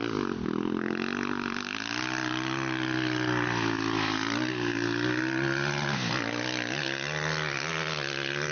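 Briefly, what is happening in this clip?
Dirt bike engine revving hard, its pitch climbing and dropping over and over as the throttle is worked.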